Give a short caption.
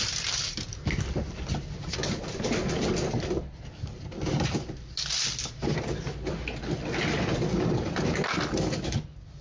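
A pile of steel-bladed, plastic-handled scissors clinking and clattering as they are rummaged through and picked up, in irregular bursts of clatter with short pauses between.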